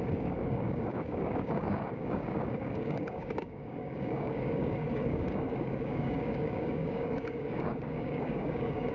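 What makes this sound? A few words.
wind noise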